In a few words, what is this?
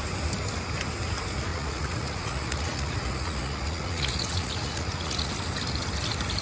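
pouring water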